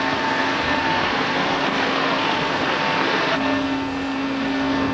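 Steady industrial rushing noise with a constant hum, one hum growing louder a little before the end. It cuts off abruptly about four and a half seconds in, leaving only a faint low buzz.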